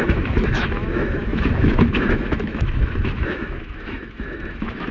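A 29er mountain bike riding down a wet, rocky trail: a continuous low rumble of tyres rolling over dirt and rock, with frequent rattles and clicks from the bike.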